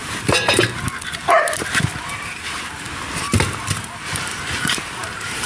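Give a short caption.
Split firewood logs being loaded into a wood-burning stove's firebox.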